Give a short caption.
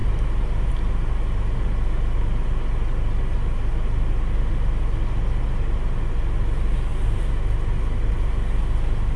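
A steady, unchanging low hum with faint steady tones above it, and a few faint small clicks.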